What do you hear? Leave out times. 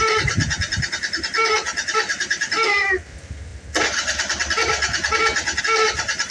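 A scooter engine being cranked over by its starter without catching, in an even repeating rhythm.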